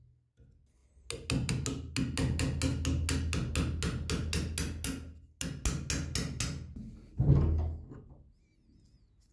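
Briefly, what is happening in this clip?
A hammer tapping a steel punch against a pin through the metal ferrule of a wooden tool handle, setting the pin.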